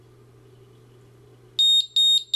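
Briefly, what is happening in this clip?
Smoke alarm's piezo buzzer sounding in its three-beep pattern.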